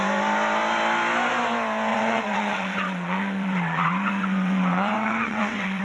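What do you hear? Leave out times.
Four-cylinder engine of a Group H slalom hatchback revving hard through the cones.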